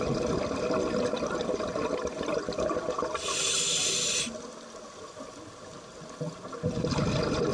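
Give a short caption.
Scuba breathing through a regulator underwater: a short hiss of inhalation through the demand valve.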